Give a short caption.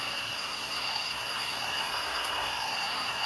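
A few sharp clicks and knocks as a puppy noses and paws at an ice cube in her ceramic water dish.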